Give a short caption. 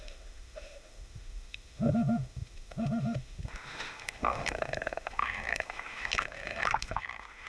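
Underwater sounds of a diver probing and digging in sand. Short paired buzzes come first.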